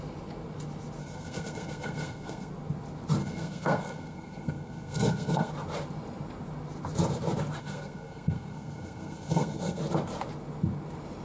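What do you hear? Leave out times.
Kitchen knife slicing a tomato, the blade knocking on the cutting board in scattered, irregular taps.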